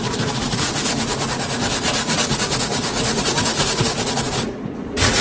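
Wet scrub brush scrubbing the white sole of a sneaker with foaming shoe cleaner, in rapid back-and-forth scratchy strokes. The scrubbing breaks off briefly about four and a half seconds in, then resumes.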